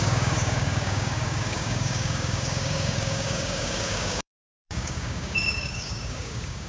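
Steady low rumble of a running engine, with the sound dropping out completely for about half a second midway. A few faint high chirps follow soon after.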